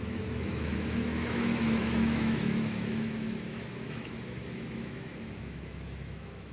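A motor vehicle engine passing by, growing louder for about two seconds and then slowly fading away.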